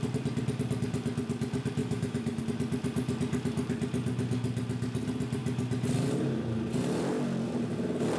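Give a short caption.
Honda Supra motorcycle's single-cylinder four-stroke engine running at idle through a DOS jigsaw racing silencer.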